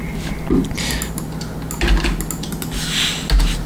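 Computer keyboard keys clicking as a command is typed. There is a heavier low thump about three and a half seconds in.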